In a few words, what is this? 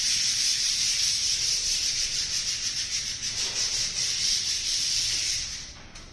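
power sander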